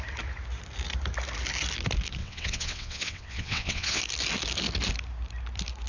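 Water splashing and sloshing as a person wades through knee-deep water, in uneven bursts over a steady low rumble.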